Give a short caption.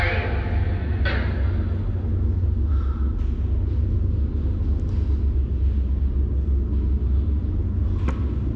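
Steady low machinery rumble heard inside a steel ballast tank.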